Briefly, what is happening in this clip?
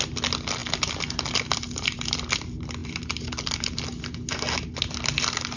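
A 2022 Score football trading-card pack wrapper being torn open at its crimped end and crinkled by hands as it is pulled apart: dense, irregular crackling and tearing.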